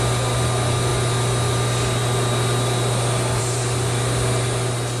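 Steady, loud machinery drone: a constant low hum with a broad hiss and a few steady higher tones, unchanging until it starts to fade near the end.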